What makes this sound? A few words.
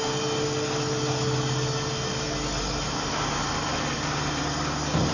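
lift motor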